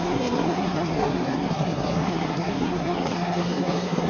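Steady wash and slosh of seawater against shoreline rocks, with a low steady hum underneath.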